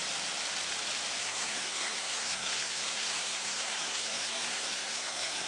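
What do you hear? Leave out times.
Tiered stone fountain splashing, its jets falling into the basin in a steady, loud rush of water.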